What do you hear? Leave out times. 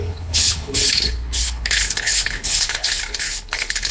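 Plastic sheeting masking around a freshly sprayed brake caliper crinkling and rustling in irregular bursts as it is handled and pulled back by hand.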